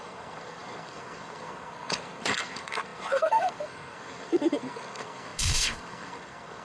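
Staged attack: two sharp cracks about two seconds in, a few short cries, then the loudest sound, a heavy deep thump about five and a half seconds in, as a blow lands on a person lying on the grass.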